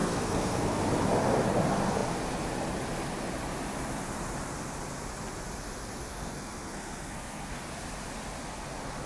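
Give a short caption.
Road traffic: a steady rush of noise with vehicles passing.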